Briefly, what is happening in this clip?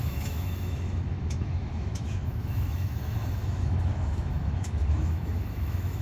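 Double-stack intermodal freight cars rolling past: a steady low rumble of steel wheels on the rails.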